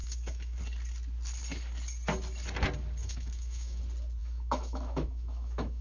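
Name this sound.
jingling metal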